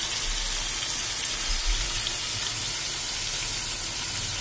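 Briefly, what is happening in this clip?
Marinated chicken pieces frying in hot oil and butter in a frying pan: a steady sizzling hiss.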